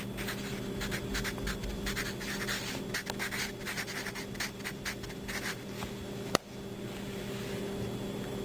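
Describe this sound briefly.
Pencil writing on lined notebook paper: quick scratchy strokes for most of the time.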